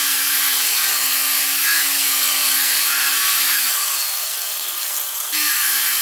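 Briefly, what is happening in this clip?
Table saw running and ripping maple and walnut boards fed through with a push block, its motor's steady hum sagging slightly in pitch under each cut.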